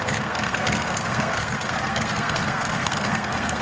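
Modified pulling tractor's engine running steadily at low revs, not revving, a dense even firing with no rise or fall in pitch.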